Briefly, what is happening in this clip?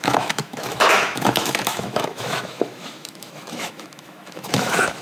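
Small cardboard takeout box being pried open by hand.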